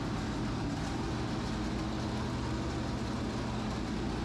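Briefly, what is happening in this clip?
465-cubic-inch dirt late model V8 race engine running steadily at a loud fast idle after being cranked.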